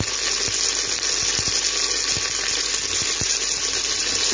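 Sliced onions and freshly added tomato pieces frying in hot oil in a pressure cooker: a steady sizzling hiss with a few faint pops scattered through it.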